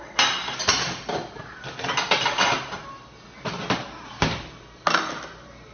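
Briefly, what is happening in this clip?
Kitchen dishes and utensils clattering and clinking as they are handled and set down, in a string of separate knocks.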